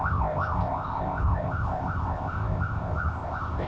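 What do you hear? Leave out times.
Emergency-vehicle siren in a fast yelp.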